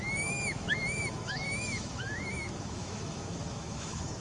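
Infant long-tailed macaque crying: four short, high whimpering calls, each rising, holding and then falling, in quick succession during the first half. A sharp click sounds just before the end.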